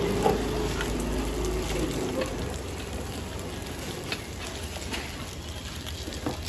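Oil sizzling steadily as small round cakes fry in a multi-hole cast-iron pan, with a few sharp clicks of a metal skewer against the pan as the cakes are turned.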